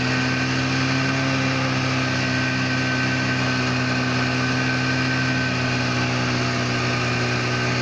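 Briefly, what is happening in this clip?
Snowmobile engine running at a steady cruising speed, heard from the driver's seat, its pitch holding level with no revving up or down.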